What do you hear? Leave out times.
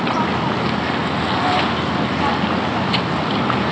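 Steady ride noise from a bicycle on a park path.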